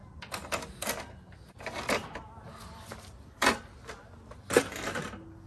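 Irregular sharp clicks and knocks of hard workshop tools and parts being handled and set down, about eight in all, with the loudest two about midway and near the end.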